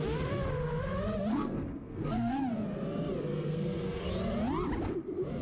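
Five-inch FPV racing quadcopter's four brushless motors and tri-blade props whining as it flies, the pitch swooping up and down sharply with each throttle punch, over heavy rushing of air on the onboard microphone.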